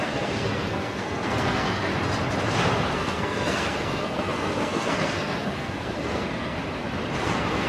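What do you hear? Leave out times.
Double-stack intermodal well cars loaded with containers rolling past: a steady rumble of steel wheels on rail with repeated clacks as the wheel trucks cross rail joints, and faint thin squealing from the wheels.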